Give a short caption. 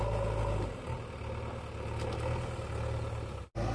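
JCB 3DX backhoe loader's diesel engine running under load, rising and falling in pitch as the machine shoves and lifts a large uprooted dry tree. There are a few sharp knocks along the way.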